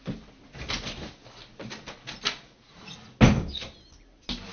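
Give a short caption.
Scattered knocks and bumps.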